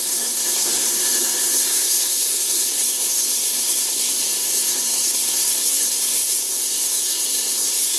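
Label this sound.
belt grinder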